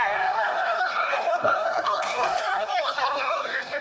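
Many people laughing at once, a live theatre audience together with the performers on stage, in steady sustained laughter with many voices overlapping.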